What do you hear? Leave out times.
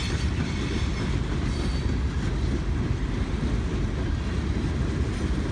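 Freight cars of a Norfolk Southern train (tank cars, covered hoppers and boxcars) rolling past on steel rails: a steady heavy rumble of wheels on track.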